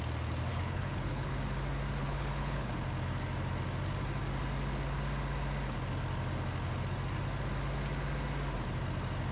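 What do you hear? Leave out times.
Allis-Chalmers D17 tractor engine running loud under load.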